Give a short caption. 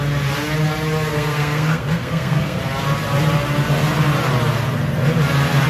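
Dirt bike engine revving hard while its rear wheel spins in deep mud, the bike stuck and being pushed out, the revs rising and falling.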